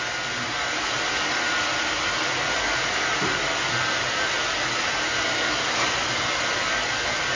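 Steady whooshing hum of an air-moving machine with a faint steady whine. A couple of faint scissor snips are heard as the rabbit's fur is trimmed.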